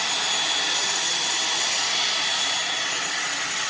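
Turboprop airliner's twin engines running loud and steady, with a high-pitched whine over the propeller noise.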